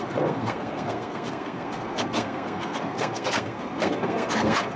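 Irregular knocks and clatter of workers moving about and handling equipment, over a steady background rumble.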